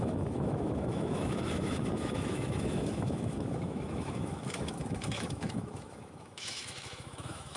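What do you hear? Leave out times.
Wind buffeting a phone's microphone while riding in a moving vehicle, with engine and road noise underneath.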